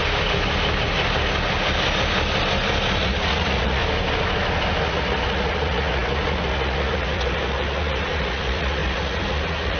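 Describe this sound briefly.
Large diesel engine idling steadily.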